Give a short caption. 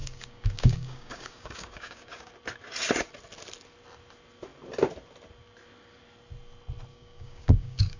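Foil trading-card packs being torn open and their wrappers crumpled: scattered tearing and crinkling rustles with a few dull knocks.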